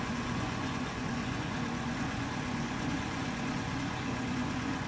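Engines of farm machinery, a tractor and a combine harvester, running steadily in an even drone.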